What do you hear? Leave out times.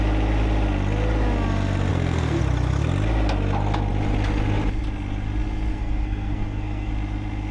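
John Deere 1025R compact tractor's three-cylinder diesel engine running steadily.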